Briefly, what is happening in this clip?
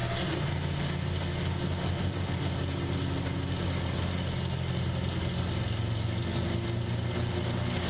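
Benchtop mill-drill converted to CNC running.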